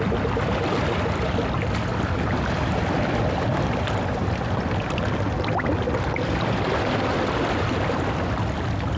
Saltdean, East Sussex, UK - Saltdean rockpool with tide coming in
Recording from a rockpool just as the tide was starting to come back in. Water was running down a channel between the rocks and with each wave bubbles of air escaped from under rocks and seaweed.